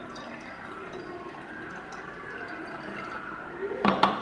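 Liquid trickling from a plastic bottle into the narrow neck of a glass bottle as it fills. About three and a half seconds in there are a few sharp knocks as the upturned plastic bottle is set onto the glass bottle's mouth.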